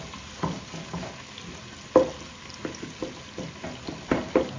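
Sliced onions frying in oil with a faint steady sizzle while a spatula stirs them, knocking and scraping against the pot in irregular strokes. The loudest knock comes about two seconds in.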